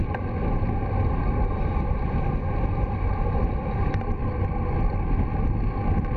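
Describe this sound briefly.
Steady wind noise buffeting the microphone, with tyre and road noise, from a bicycle descending a mountain road at about 40–55 km/h.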